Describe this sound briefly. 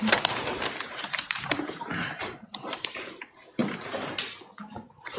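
Courtroom movement noise: shuffling, scattered light clicks and knocks, and faint murmured voices.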